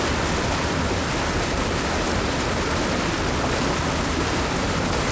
Soundscapes > Urban
A recording of fast flowing water passing through an outlet into a pond.
fast, field, flow, outlet, recording, water